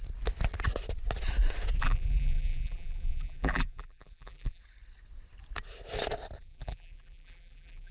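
Paddling a stand-up paddleboard: water splashing and sloshing with short knocks against the board, over a low rumble of wind on the microphone. It drops away to faint, scattered water sounds about halfway through.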